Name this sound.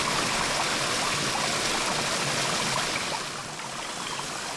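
flowing water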